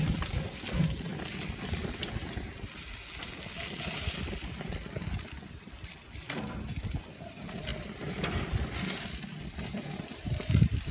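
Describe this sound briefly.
Barbecue hotplate sizzling, grease and fat frying on the hot steel in a steady hiss.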